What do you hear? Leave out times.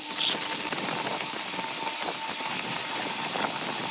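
Wood lathe running while a hand tool cuts the spinning wood-and-epoxy-resin blank.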